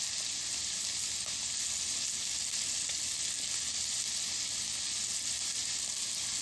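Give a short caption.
Cornstarch-coated pork cubes sizzling steadily in hot oil in a stainless steel pan.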